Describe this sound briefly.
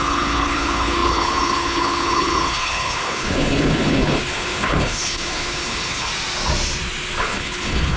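Ibarmia THR 16P horizontal boring mill running a six-flute chamfer mill on a finish pass in 4140 steel.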